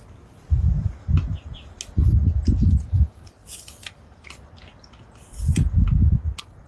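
Irregular low rumbling bursts on the phone's microphone, with scattered light clicks and rustles as a cast net is gathered up by hand.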